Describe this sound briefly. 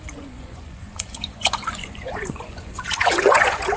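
Shallow river water splashing and sloshing.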